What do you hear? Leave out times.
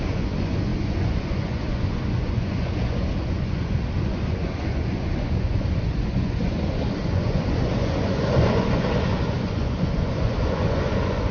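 Steady rush of water pouring through a dam spillway.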